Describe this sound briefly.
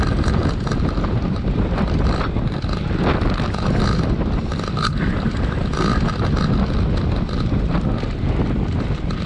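Steady wind noise on a GoPro action camera's microphone, with the rumble of a bicycle in motion underneath.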